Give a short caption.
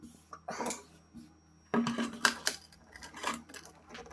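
Handling noises of a motorcycle headlamp housing on a stone countertop: dirt and grit brushed and scraped across the surface, and the housing set down and knocked.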